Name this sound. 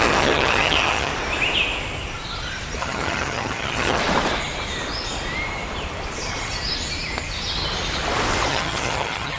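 waves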